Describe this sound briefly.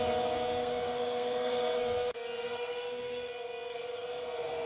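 Electric motor and propeller of a JJRC M02 RC model plane buzzing steadily in flight and in a nose-up hover, the pitch wavering slightly with the throttle.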